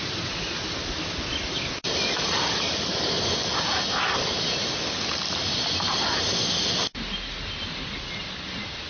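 Steady outdoor ambience of a rocky mountain river and insects. In the middle comes a closer, louder stretch with a hiss and a few light clinks of a ladle stirring milk tea in a metal pot on a camping gas stove.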